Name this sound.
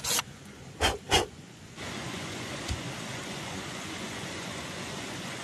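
hand saw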